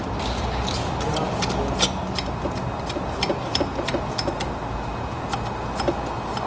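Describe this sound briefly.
Hand scraping and wiping at the metal thermostat housing mounting surface of an engine to clean off old gasket, giving many small irregular clicks and scrapes over a steady low hum.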